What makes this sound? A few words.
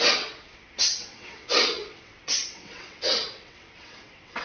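breathing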